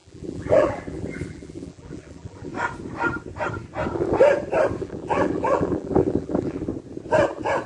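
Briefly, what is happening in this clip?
A dog barking repeatedly in short runs of calls.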